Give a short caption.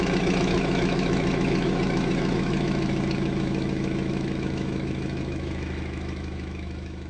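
2015 BMW 228i's N20 turbocharged four-cylinder engine idling steadily through a catless downpipe, resonator delete and M235i M Performance exhaust, a deep, even note at the tailpipes.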